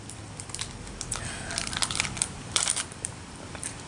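Plastic candy wrappers being handled, giving an irregular run of crinkles and sharp crackles.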